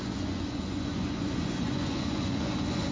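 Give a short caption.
BNSF double-stack container train passing: steel wheels rumbling on the rails.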